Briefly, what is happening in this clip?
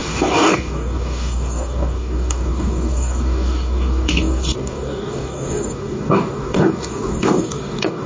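Water splashing and trickling as a whole raw chicken is rinsed by hand in a steel bowl of water.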